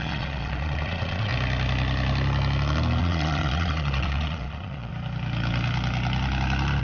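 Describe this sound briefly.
Heavy diesel engine of earthmoving machinery running under load, rising in pitch now and then and easing off.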